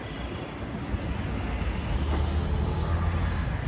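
City road traffic: a steady low engine rumble from passing vehicles that grows louder about halfway through.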